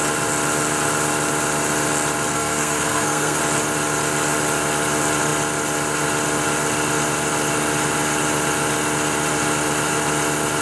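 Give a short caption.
Vertical milling machine spindle running at its top speed while a small 3/32-inch end mill feeds along a groove in a metal part, cutting chips. It gives a steady whine made of many tones, with no change in pitch or level.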